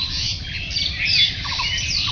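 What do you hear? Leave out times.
Birds chirping and calling.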